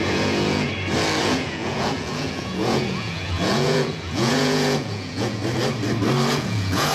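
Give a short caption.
Monster truck engine revving hard in repeated throttle bursts.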